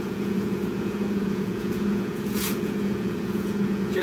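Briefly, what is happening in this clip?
A steady low mechanical hum.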